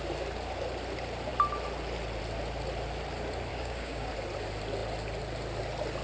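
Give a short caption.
Shallow, rocky creek water running and trickling steadily over stones.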